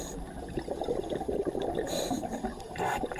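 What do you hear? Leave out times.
Scuba diver breathing through a regulator underwater.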